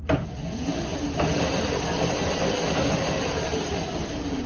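Razor electric dirt bike's motor and chain drive spinning the rear wheel freely off the ground under throttle: a click about a third of a second in, then a whir that builds with a rising whine over the first second and holds steady, easing a little near the end.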